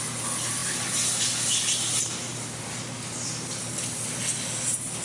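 A steady hissing spray that swells and eases, over a low steady hum.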